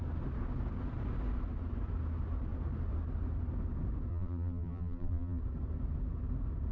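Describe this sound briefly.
Mazda MX-5 NB's four-cylinder engine and road noise as the car is driven, a steady low drone.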